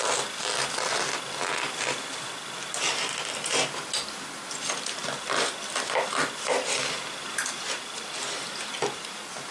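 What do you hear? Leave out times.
Knife sawing through a round loaf of fresh bread on a wooden cutting board: a series of short, faint strokes through the crust.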